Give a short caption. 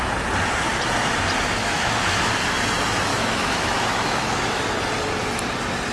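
Jet engines of a Citilink Airbus A320 at takeoff thrust as it rolls down the runway and climbs away.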